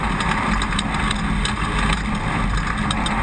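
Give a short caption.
Onboard sound of a Jimco Class One off-road race car driving hard over rough desert ground: loud engine and wind noise at the front-suspension camera, with constant rattles and knocks from the chassis and suspension.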